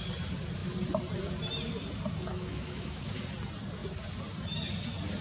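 Steady high drone of insects, with a low rumble beneath it and one sharp click just under a second in.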